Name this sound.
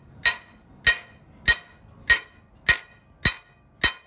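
hammer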